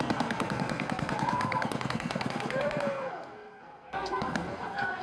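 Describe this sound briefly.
Crowd shouting and screaming amid police gunfire.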